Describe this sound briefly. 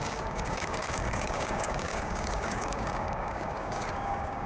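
Soft handling noises and a few faint clicks as gloved hands turn and lift tender racks of smoked spare ribs on a metal sheet pan, over steady low background noise.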